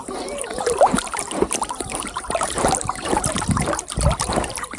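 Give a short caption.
Dog plunging into a pond and swimming, heard from a camera on its harness just above the water.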